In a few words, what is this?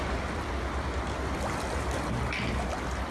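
room noise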